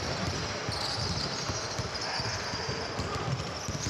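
Basketball bouncing on the court in play, a run of irregular thumps.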